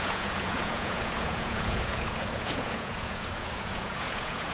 Soundscapes > Nature
Sea in Ushant
The calm waves of YUZIN beach in Ushant. Recorded with a Zoom H4N Pro